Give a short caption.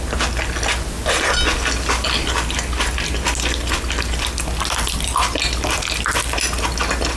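Close-miked eating of jokbal (braised pork trotters) and noodles: chewing with a dense run of small wet clicks and crackles, with the clink of a spoon and chopsticks against bowls and a metal tray.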